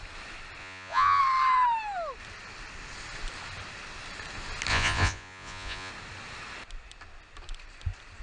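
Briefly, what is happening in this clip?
Whitewater rapids rushing loudly around a kayak, with spray splashing over the helmet-mounted GoPro in repeated loud surges.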